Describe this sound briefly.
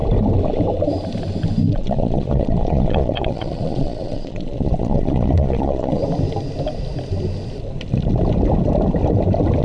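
Scuba diver breathing through a regulator underwater: a short hiss on each inhale.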